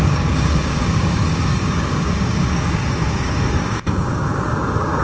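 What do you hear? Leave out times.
Airbus A320 jet engines running at taxi power as the airliner rolls past.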